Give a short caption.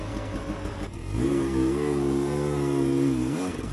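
Two-stroke Beta 300 enduro dirt bike engine, blipped again and again, its pitch rising and falling in short revs as it is worked up rock ledges at low speed.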